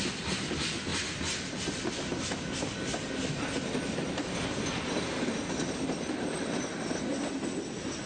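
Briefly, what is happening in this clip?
Freight train of tank cars and covered hopper cars rolling past at speed: a steady rumble with the clickety-clack of wheels over the rail joints.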